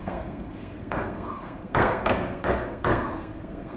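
A pen writing on a board: short scratchy strokes, each starting with a tap. There is a softer one about a second in, then four in quick succession about a third of a second apart.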